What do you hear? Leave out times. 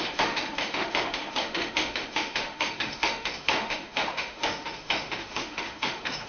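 Sunex 5222 2-ton engine crane's hydraulic ram being pumped by its hand lever, a rapid, regular metallic clicking with each stroke as the boom is raised.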